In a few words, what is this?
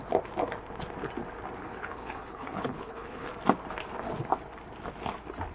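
tyres on gravel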